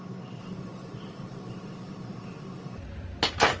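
Steady low room hum, then two or three sharp clicks near the end.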